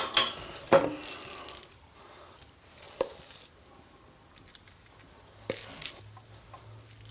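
A few sharp clinks as ceramic ramekins are set down on a gas stove's grate, then soft, quiet scooping and patting of moist bread stuffing with a wooden spoon into the ramekins, with a couple of light knocks of the spoon.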